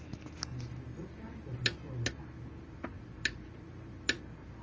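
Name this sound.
clicks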